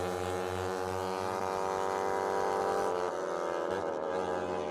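Suzuki Raider 150 carburetted motorcycle engines racing at high revs, a loud, steady engine note whose pitch dips slightly twice, about one and a half and three seconds in.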